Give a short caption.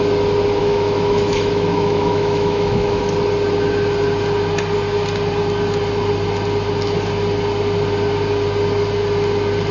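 Steady humming drone of the kitchen's air conditioning, holding several constant tones.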